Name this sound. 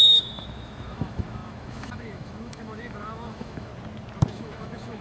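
referee whistle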